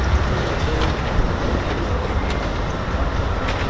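Steady low rumble of street traffic, with a vehicle going by.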